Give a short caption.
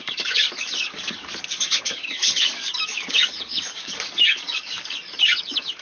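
A brood of young Pekin bantam chicks calling busily in short high cheeps.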